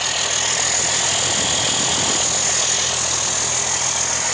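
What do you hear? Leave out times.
1996 Cummins 6BT 5.9L mechanically injected inline-six diesel engine running steadily on a test stand, with a steady high whine over the engine note.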